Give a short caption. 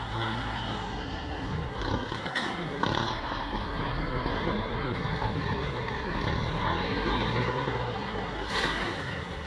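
Kubota M6040SU tractor's four-cylinder diesel engine running under load as it pulls a disc plough through the soil, its pitch rising and falling now and then. A few sharp knocks stand out.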